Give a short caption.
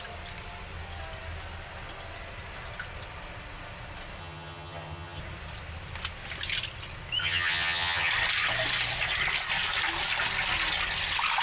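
Small clinks and knocks of handling at a kitchen counter.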